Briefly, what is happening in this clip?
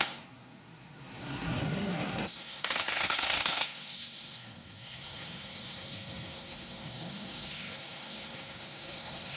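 Steady hiss and hum of a CNC cutting torch cutting steel plate.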